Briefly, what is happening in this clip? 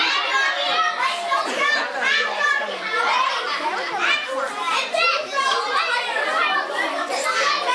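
Many children's voices talking over one another, a continuous din of overlapping high-pitched chatter.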